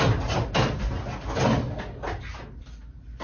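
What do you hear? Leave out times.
Objects being rummaged through and handled, likely while fetching another laptop screen: a string of irregular knocks and clacks with rustling between them.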